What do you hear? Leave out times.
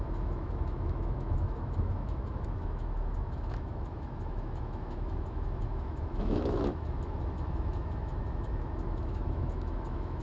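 Car driving on rain-wet roads: a steady low rumble of engine and tyres.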